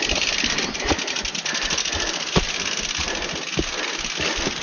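Mountain bike ridden over a rough trail: steady tyre and wind noise with rattles and a few single knocks, and a fast, even ticking through the first couple of seconds.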